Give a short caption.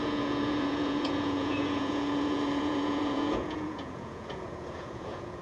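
Rear-loader garbage truck revving up.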